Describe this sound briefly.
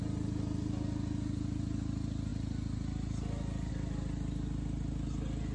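A car engine idling steadily, loud and low-pitched.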